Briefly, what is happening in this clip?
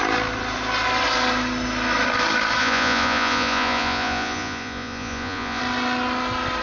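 Electric 750-size RC helicopter (HD Helicopters HD 750) flying with its rotor head at about 1650 rpm.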